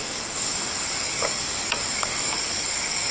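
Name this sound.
frog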